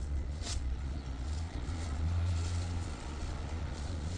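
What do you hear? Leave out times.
Thin black plastic bag rustling and crinkling as it is shaken open and worked over a bundle of bare-root saplings.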